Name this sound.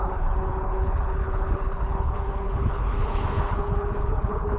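e-bike motor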